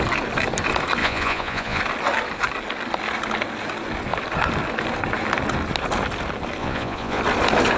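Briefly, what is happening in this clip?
Mountain bike rolling fast down a dry dirt trail: the 2014 Giant Trance's knobbly Maxxis High Roller II tyres grind over dirt, stones and leaf litter, with the bike rattling and clicking over bumps and wind rushing past the camera microphone.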